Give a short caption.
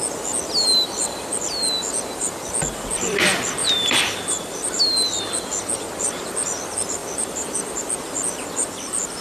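Steady high-pitched chirring of insects in the forest, with short falling chirps now and then, broken by occasional heavy knocks and thuds of pine logs being handled and loaded onto a truck.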